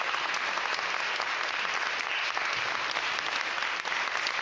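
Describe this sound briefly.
Audience applauding steadily, a dense, unbroken clapping of many hands.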